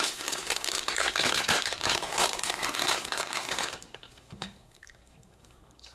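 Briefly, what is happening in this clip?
Crinkly snack bag being pulled open and handled.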